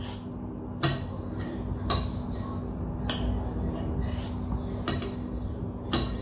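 About six scattered sharp clicks and ticks from a pan of used cooking oil heating on the stove, the loudest about half a second in and again a second later, over a faint steady hum.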